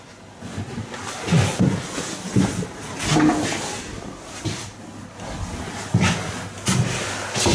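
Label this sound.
footsteps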